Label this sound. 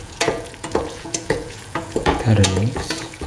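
stirring spatula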